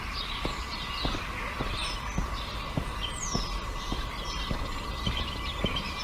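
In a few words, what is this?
birds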